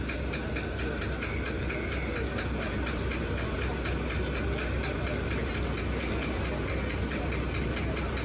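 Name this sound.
diesel locomotive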